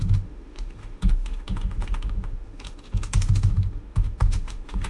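Typing on a computer keyboard: quick clusters of keystroke clicks with brief pauses between them.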